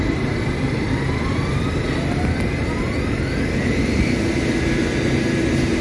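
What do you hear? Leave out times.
An R68 subway car standing at a platform.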